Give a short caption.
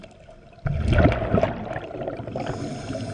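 Water around scuba cave divers: underwater bubbling and gurgling.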